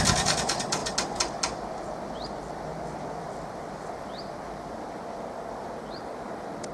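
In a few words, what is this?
level crossing barrier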